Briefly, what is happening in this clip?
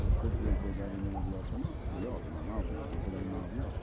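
Indistinct voices of people talking, with the dull hoofbeats of a horse trotting on a sand arena underneath.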